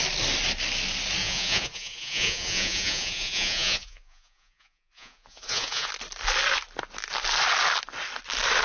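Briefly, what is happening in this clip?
Velcro strips being peeled off a hook-and-loop board.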